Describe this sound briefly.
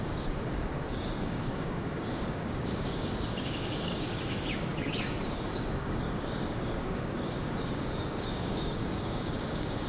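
Birds chirping on and off over steady outdoor background noise. The calls are short and scattered.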